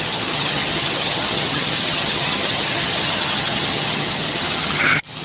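Waterfall's steady rush of falling water. About four and a half seconds in it breaks off abruptly and a similar, slightly quieter rush of flowing water follows.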